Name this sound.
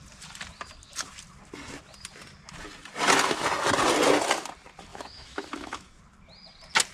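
wood ash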